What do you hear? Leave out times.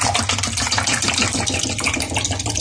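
Water poured from a plastic bottle into a non-stick pan over a dozen raw eggs, splashing steadily as the pan fills.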